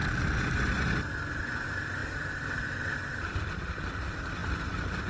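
Adventure motorcycle riding at speed on dirt forest tracks, heard from its onboard camera: steady engine and wind noise. The sound changes abruptly about a second in as the footage cuts to another stretch of track.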